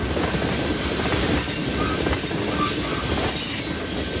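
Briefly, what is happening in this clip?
Freight cars of a long train rolling past on a curve: a steady rumble of steel wheels on rail, with high-pitched wheel squeal coming and going and scattered clicks from the wheels.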